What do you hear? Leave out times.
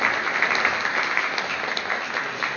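Audience applauding.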